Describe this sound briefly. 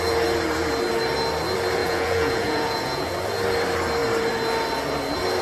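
Upright vacuum cleaner running on carpet with a steady motor whine, its brushroll making a crunching noise as the head is pushed back and forth.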